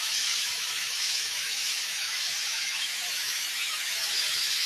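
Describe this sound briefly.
Pressure-washer wand spraying a high-pressure jet of water across a concrete patio.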